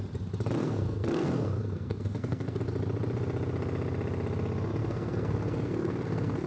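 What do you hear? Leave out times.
A Yamaha Fino scooter's 200 cc competition engine with a CLD FFA race exhaust, idling with a steady low beat.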